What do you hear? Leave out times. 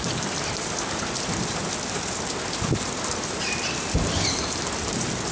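Steady rain falling, an even hiss.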